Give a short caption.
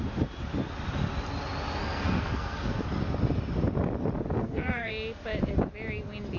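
Strong wind buffeting the microphone.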